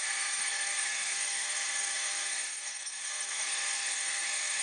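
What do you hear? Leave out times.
Manual lathe running while a parting tool cuts into the spinning bar stock to part off small nuts: a steady machine whine made of several steady tones over a cutting hiss.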